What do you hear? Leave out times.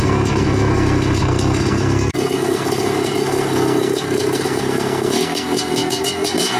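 Suzuki LT500R Quadzilla's 500cc two-stroke single through an FMF Fatty pipe and Powercore silencer.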